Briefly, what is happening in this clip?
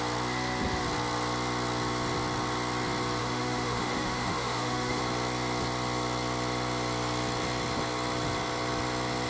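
Petrol engine of a portable bandsaw mill running hard while its band blade cuts through a green ironbark log.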